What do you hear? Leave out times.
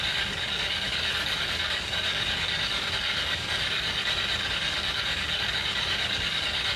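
SB7 spirit box sweeping through radio stations: a steady hiss of static with rapid chopping.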